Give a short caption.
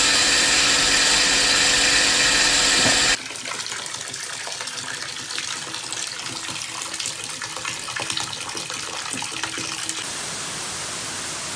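Water running steadily from a tap.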